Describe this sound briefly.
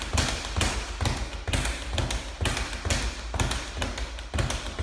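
Speed bag being punched continuously, rattling against its wall-mounted rebound platform in a fast, steady stream of knocks.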